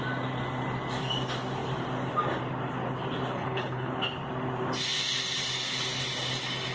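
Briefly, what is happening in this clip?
Série 4400 (FNV/Cobrasma) electric multiple unit's "ronco": a steady growling hum made of several low tones, heard from inside the car.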